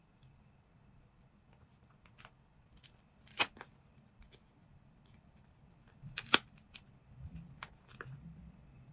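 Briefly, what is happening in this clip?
A paper squishy covered in clear tape being squeezed and pressed in the hands: scattered crinkling and crackling of the tape.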